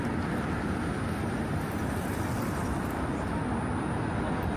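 Steady city street ambience: a constant wash of road traffic noise, with a faint steady high whine over it.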